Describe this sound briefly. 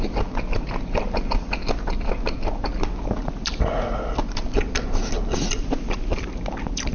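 Close-miked chewing of braised kimchi with chunks of pork and a mouthful of rice: steady wet mouth smacks and clicks.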